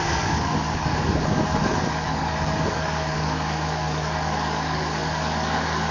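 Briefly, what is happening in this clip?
Compact GiANT loader's engine running steadily while the hedge-trimming head on its boom cuts through a hedge, a dense high hiss over the engine's low drone.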